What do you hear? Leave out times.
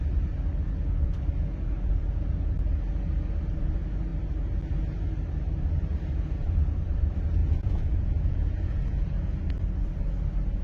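Engine and tyre noise inside a moving van's cab: a steady low rumble.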